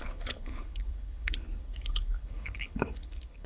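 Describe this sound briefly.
Close-miked chewing of chocolate whipped-cream cake, with many short, sharp wet mouth clicks as the cake and cream are bitten and worked in the mouth.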